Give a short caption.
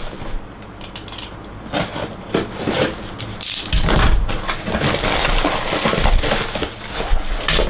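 A parcel being torn open by hand: packaging crinkling and tearing, with scattered clicks and knocks from small hard parts being handled. It goes irregularly.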